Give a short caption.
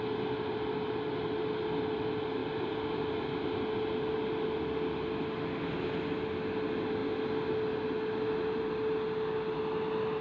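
American heavy diesel trucks, a Halliburton service truck in the lead, labouring up a hill and growing steadily louder as they come closer.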